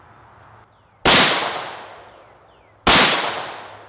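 Two loud shots from a custom-built 5.56/.223 AR-15 rifle fitted with a muzzle brake, about two seconds apart. Each sharp crack is followed by a long echo dying away.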